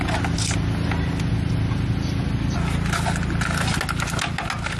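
Scattered metallic clicks and taps of tools and parts being handled in a truck's engine bay during intake reassembly. The taps come closer together from about halfway through, over a steady low hum.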